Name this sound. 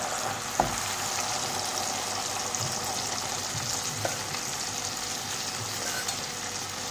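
frying food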